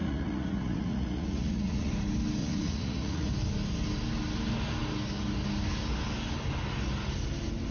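Steel-cutting torch hissing steadily as it burns through rebar, over the steady hum of an engine.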